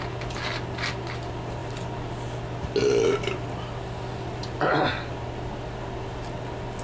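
A man belching twice from a stomach full of soda and food: a short burp about two and a half seconds in, then a louder, harsher one about four and a half seconds in. Before them come a few faint ticks as the plastic soda bottle is handled.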